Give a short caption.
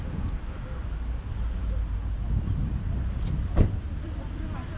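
Steady low rumble of wind buffeting the microphone.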